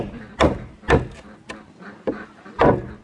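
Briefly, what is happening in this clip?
Wood being struck again and again with a hand tool: sharp knocks in short runs of two to four blows, with brief pauses between the runs.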